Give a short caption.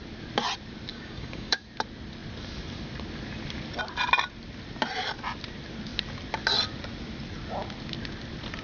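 Food sizzling in a pan, with a utensil stirring and scraping it and clinking against the pan in a dozen or so short, scattered strokes.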